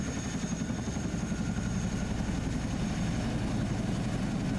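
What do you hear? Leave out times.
Boeing CH-47F Chinook taxiing with both tandem rotors turning: a steady, rapid rotor chop under the high-pitched whine of its two Lycoming T55 turboshaft engines.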